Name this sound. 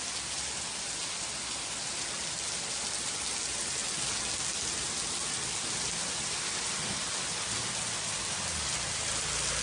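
rain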